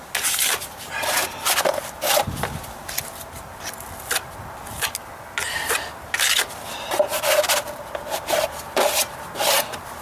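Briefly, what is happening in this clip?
Metal putty knife scraping and spreading wet filler across a wooden deck step in short, irregular strokes.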